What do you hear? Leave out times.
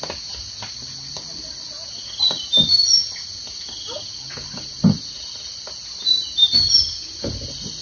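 Steady high chirring of crickets in a rural insect chorus, with short bird chirps over it. There are a few sharp thumps.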